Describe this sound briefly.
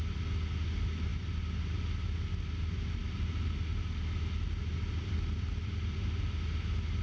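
Cessna 150's Continental O-200 four-cylinder engine and propeller in flight, a loud, steady drone that does not change.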